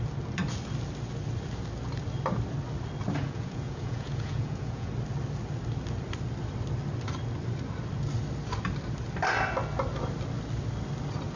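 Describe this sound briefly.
A metal spoon scrapes and clinks against a steel pan as shredded cabbage and carrots are stirred into a chicken filling, with a light sizzle. Scattered knocks of the spoon stand out.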